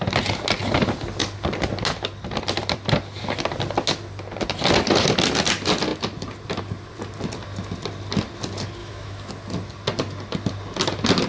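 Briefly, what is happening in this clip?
Dry cat biscuits rattling and clicking into a bowl in several short pours, with scattered single clicks between them.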